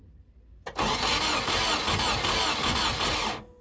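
A Volkswagen Golf Mk1's engine cranking: a click about a second in, then close to three seconds of loud cranking that cuts off suddenly. The owner finds this engine was built wrong, with no compression in cylinders 1 and 4.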